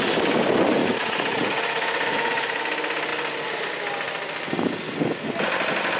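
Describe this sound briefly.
Site dumper's Deutz diesel engine running, its pitch rising and falling a little.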